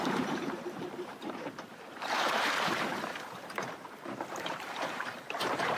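Small waves washing onto a sandy shore, swelling up and fading away twice, with a few light clicks between them.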